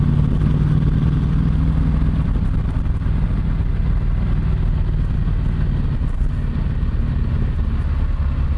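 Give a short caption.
Yamaha MT-07's parallel-twin engine running through an SP Tadao Power Box full exhaust while riding at low speed.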